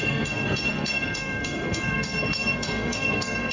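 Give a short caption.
Steel wheels of heavyweight passenger coaches rolling past on the rails at close range, a continuous rumble with a few steady high-pitched ringing tones above it.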